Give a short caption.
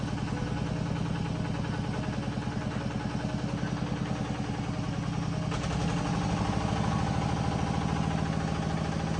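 Water-well drilling rig's engine and hydraulic drive running steadily under load.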